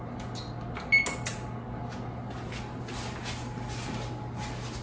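Wall oven's keypad being pressed to set it to preheat: a few soft button clicks and one short, high beep about a second in, over a steady low hum.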